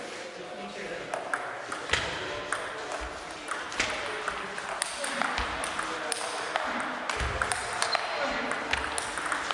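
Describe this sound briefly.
Table tennis ball clicking sharply off bats and the table again and again through several rallies, with voices murmuring in a large hall.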